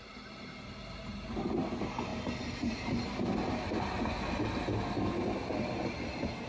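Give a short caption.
Train passing close by, its wheels clattering over the track.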